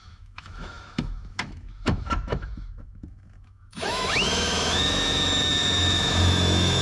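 A few knocks and clicks from handling tools. Then, about three and a half seconds in, a handheld electric drill spins up with a rising whine and runs at a steady high speed, drilling into the truck's firewall, until it stops suddenly.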